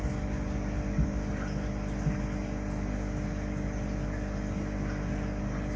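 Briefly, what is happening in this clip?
Steady electrical hum of running aquarium equipment.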